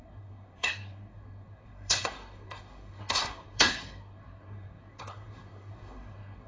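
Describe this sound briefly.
A spoon clinking and scraping against a pot as cooked rice is served from it onto a plate: scattered light clicks.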